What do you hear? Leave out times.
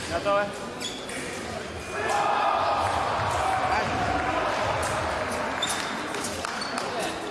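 Fencers' feet stamping and thudding on the piste during a bout, with repeated sharp knocks, echoing in a large sports hall over background voices.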